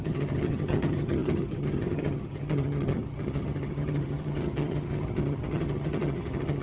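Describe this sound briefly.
Vehicle heard from inside the cabin while driving slowly over a rough, muddy dirt track: a steady engine and road rumble with scattered knocks and rattles as it rides over bumps.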